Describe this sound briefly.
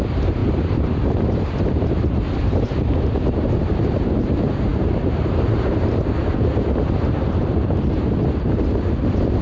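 Steady road and wind noise of a car driving at moderate speed, a low, even rush with wind on the microphone.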